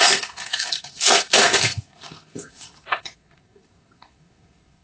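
Foil wrapper of a trading card pack being torn open: two crinkly rips in the first two seconds, then a few faint rustles before it goes quiet.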